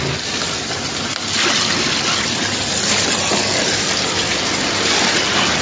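Water running steadily in a single-tub top-loading washing machine's drum, with a low steady hum underneath.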